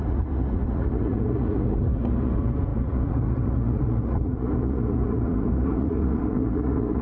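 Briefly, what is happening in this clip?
Engine of a 2020 Lotus Evora GT, a supercharged 3.5-litre V6, running steadily at cruise with road rumble, heard from inside the car.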